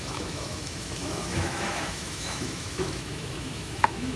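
Pork belly sizzling on a hot tabletop grill pan, a steady hiss, with two sharp clinks of tableware near the end.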